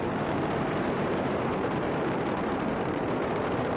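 Space Shuttle rocket engines roaring during ascent, the solid rocket boosters and main engines at full thrust: a steady, dense rumbling noise with no breaks.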